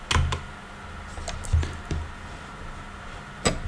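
A couple of last computer keyboard keystrokes just after the start, then quiet room tone with a low hum, broken by one sharp click near the end.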